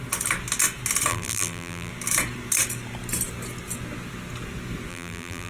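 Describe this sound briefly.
Metal ceiling-fan pull chain jingling and clicking as it is handled, over a steady low motor hum.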